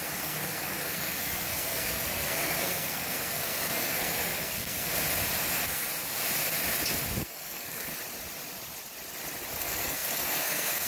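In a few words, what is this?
rain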